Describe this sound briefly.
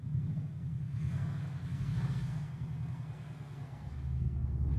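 Subaru Impreza WRX's flat-four boxer engine running at varying revs.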